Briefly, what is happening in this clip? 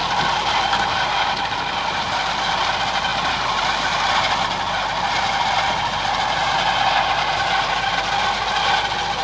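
Tractor engine running steadily under load while it drives a trailed manure spreader that is flinging solid manure out of the back; a continuous, even mechanical din with no breaks.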